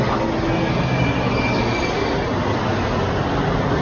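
Steady road traffic on a busy multi-lane road: cars and motorcycles passing with a continuous low engine and tyre rumble.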